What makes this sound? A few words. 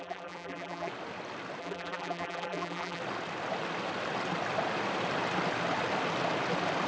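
stream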